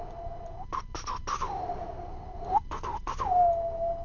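A person whistling three long held notes, the first entering on a fast slide down from a high pitch. Several quick mouse clicks fall between the notes.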